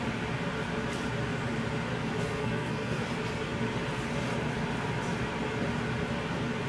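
Steady low hum and hiss of machine-like background noise, like a fan or air conditioning, with a few faint, brief rustles of shoelaces being pulled and tied.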